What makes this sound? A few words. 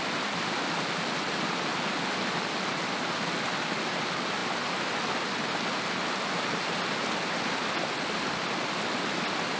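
stream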